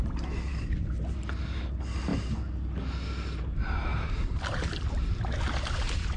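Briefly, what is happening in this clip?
Steady low wind noise on the microphone.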